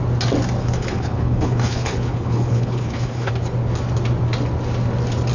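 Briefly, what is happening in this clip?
Dry sphagnum moss crackling and rustling under the hands as it is pressed and wrapped onto an orchid mount, with scattered sharp crackles.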